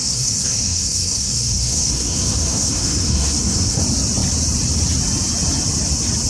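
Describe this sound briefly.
Steady, high-pitched chorus of summer insects.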